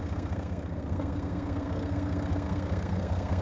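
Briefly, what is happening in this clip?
Volvo FM 500's 13-litre straight-six diesel engine idling steadily, heard close up from the open engine bay.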